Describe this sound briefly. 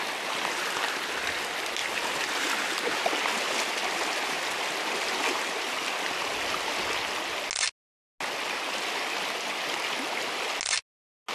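Shallow creek running over a gravel riffle.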